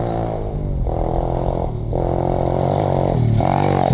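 Tao Tao 125 pit bike's 125 cc single-cylinder four-stroke engine running hard under full throttle. Its revs drop briefly twice, at gear changes, and it gets louder as the bike passes close by near the end.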